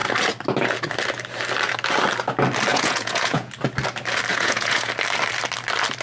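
Crackling and crinkling of a cardboard blind box being opened and a blue plastic blind bag pulled out and handled, a dense run of small crackles and clicks.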